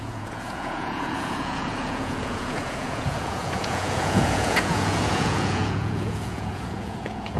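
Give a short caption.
Outdoor road traffic: a vehicle passing.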